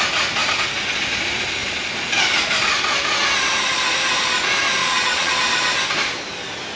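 Mazda RX-8's 1.3-litre rotary engine being cranked over by the starter without catching; the engine is flooded and low on compression. The cranking stops about six seconds in, leaving a quieter steady noise.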